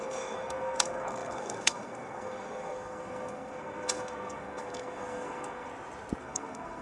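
Steady hum of distant highway traffic with a faint held drone, broken by about five sharp ticks and knocks, roughly one every second or two, from ice tools and crampons striking ice as a climber tops out.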